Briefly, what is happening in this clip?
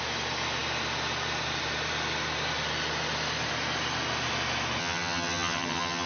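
Diesel engine of an Ingersoll-Rand T3W drill rig idling steadily.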